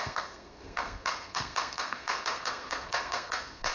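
Chalk tapping against a chalkboard as Korean characters are written, a quick series of sharp clicks about five a second, each stroke a separate tap, after a short lull near the start.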